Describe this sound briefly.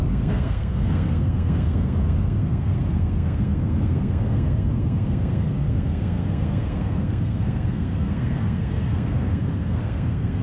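Freight train of high-sided open coal wagons rolling past at close range: a steady heavy rumble of wheels on rail.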